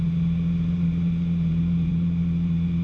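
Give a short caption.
Steady drone of a light training aircraft's piston engine and propeller, heard inside the cockpit. A low, even hum holds throughout, with no change in power.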